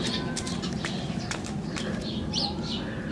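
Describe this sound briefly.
Birds chirping and calling repeatedly in the background, with a few sharp clicks among the calls.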